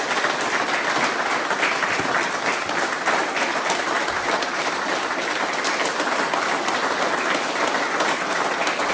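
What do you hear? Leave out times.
Crowd of people applauding, a dense, steady clapping that keeps going without a break.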